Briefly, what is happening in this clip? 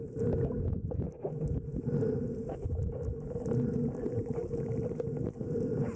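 Underwater sound among a pod of spinner dolphins: a steady rush of water noise with the dolphins' scattered clicks and short calls.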